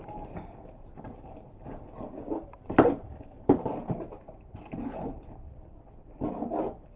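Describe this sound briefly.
Soup being stirred in a cooking pot.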